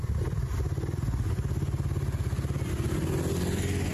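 Motorcycle engine running close by under way, with a fast, even beat that rises in pitch a little about three seconds in.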